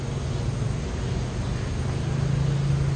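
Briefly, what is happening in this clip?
Trilling shrike-babbler singing.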